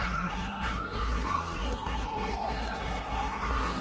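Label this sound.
siren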